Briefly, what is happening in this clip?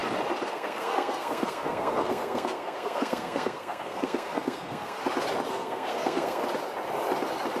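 Train wheels rolling over a railway switch, a continuous rumble with rapid clacking as the bogies' wheelsets cross the switch rails and frog.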